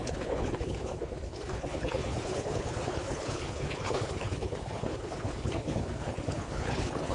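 Wind blowing on the microphone aboard a sailboat under way, over a steady low rumble from the boat's engine.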